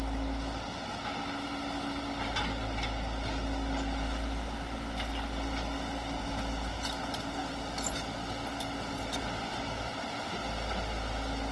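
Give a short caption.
Caterpillar excavator's diesel engine and hydraulics working under load, a deep rumble with a steady hum over it and a few light knocks.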